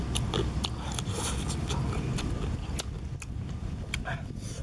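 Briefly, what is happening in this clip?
A person chewing roast chicken with the mouth close to the microphone: many short wet smacks and clicks, over a steady low rumble.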